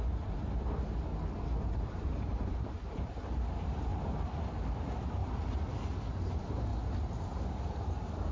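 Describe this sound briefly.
A steady low rumble of wind buffeting the phone's microphone, mixed with the running of an escalator.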